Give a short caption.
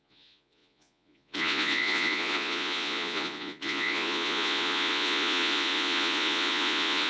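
Electric mixer grinder (mixie) grinding roasted peanuts to a paste in pulses.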